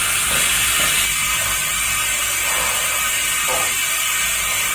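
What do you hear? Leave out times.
A steady, even hiss with a few faint soft rustles.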